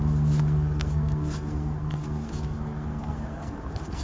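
Football trading cards being handled and flipped through by hand, with soft card rustles and light clicks, over a steady low hum that fades away about three seconds in.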